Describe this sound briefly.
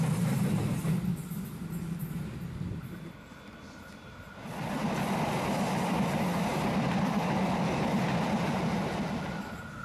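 Indonesian KAI diesel locomotive and its passenger coaches passing close at speed: a steady deep rumble of engine and wheels on the rails.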